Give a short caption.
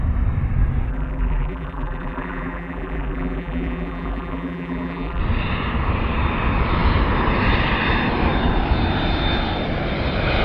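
McDonnell Douglas MD-82 airliner's two rear-mounted Pratt & Whitney JT8D turbofans on landing approach as the jet passes close by.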